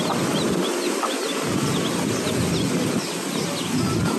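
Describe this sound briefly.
Feral chicken chicks peeping over and over in short high chirps, with a few brief low clucks from the mother hen, over a low rustling background.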